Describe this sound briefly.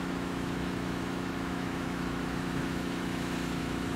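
An engine running steadily with an even hum.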